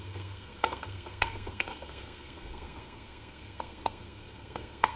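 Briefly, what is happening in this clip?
Onions, green chillies and curry leaves sizzling in oil in a kadai, the tempering stage of a potato fry, while a steel spoon stirs them. A few sharp clicks of the spoon against the pan.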